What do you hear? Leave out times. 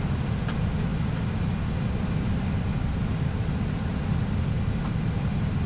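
Steady low rumble of airflow and engine noise in an Airbus A320's cockpit on approach, with a few faint clicks.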